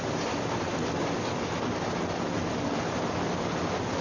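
Steady rain with a low rumble underneath, an even rushing noise that does not let up.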